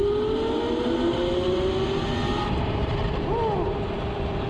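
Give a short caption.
6000-watt 72-volt electric hub motor on a mini bike whining under hard load.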